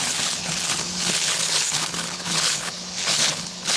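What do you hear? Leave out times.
Battery-powered string trimmer running with a steady motor hum, its line cutting through tall grass in repeated crackling bursts.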